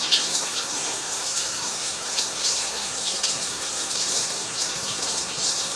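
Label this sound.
shower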